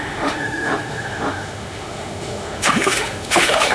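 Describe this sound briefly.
Ducks quacking in a quick series of short calls.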